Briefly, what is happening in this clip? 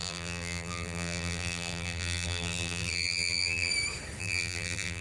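Loaded ethanol tank cars of a freight train rolling past, steel wheels rumbling on the rails with high-pitched wheel squeal.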